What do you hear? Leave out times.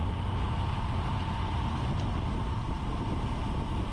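Steady rush of air over a GoPro's microphone on a moving road-race bicycle, with a faint steady whine running under it.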